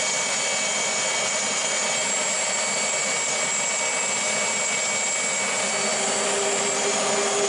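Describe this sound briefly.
Dornier 328JET's Pratt & Whitney Canada PW306B turbofan engines idling.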